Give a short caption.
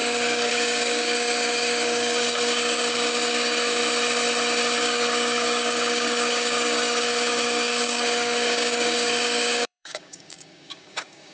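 Sherline milling machine's spindle running steadily as a drill bit cuts into a block of 4140 pre-hard steel: a loud, even motor whine over a hiss.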